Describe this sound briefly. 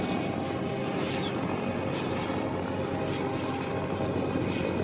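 A steady mechanical drone of engines running, level and unbroken.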